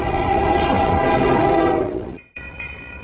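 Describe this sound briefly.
A CN diesel locomotive's horn blowing several loud blasts over the running engine.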